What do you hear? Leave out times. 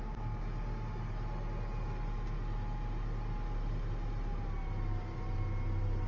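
McCormick MC130 tractor engine running steadily, heard from inside the cab.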